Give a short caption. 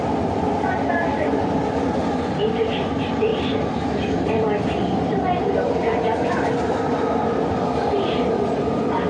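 Train running, heard from on board: a loud, steady rumble.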